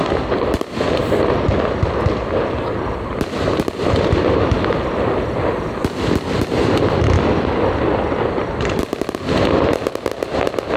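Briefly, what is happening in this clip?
Aerial fireworks display: a dense, irregular string of sharp bangs and crackling pops, one after another, over a continuous rumbling noise.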